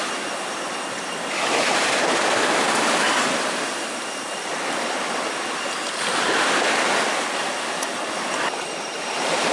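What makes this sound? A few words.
waves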